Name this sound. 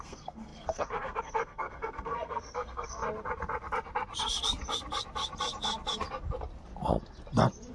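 dog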